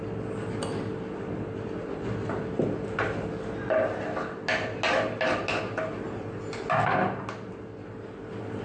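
A wire whisk and a wooden chopping board clinking and knocking against a glass mixing bowl as chopped coriander is scraped off the board into thick batter: a run of sharp knocks in the second half, the loudest near the end, over a steady low hum.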